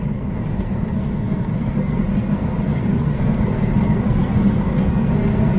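Jetfoil's gas turbines and waterjet propulsion running as a steady low rumble with a faint high whine, heard from inside the passenger cabin while the craft slows to come down off its foils. The noise swells slightly toward the end.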